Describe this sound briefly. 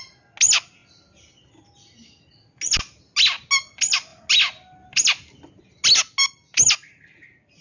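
Long-tailed shrike giving short, harsh, sharp calls one after another.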